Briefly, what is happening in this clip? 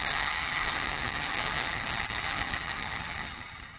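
Wind rushing over a helmet-mounted camera's microphone, with a downhill mountain bike's tyres rolling on asphalt.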